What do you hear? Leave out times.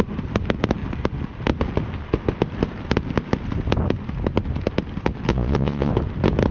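Fireworks display going off.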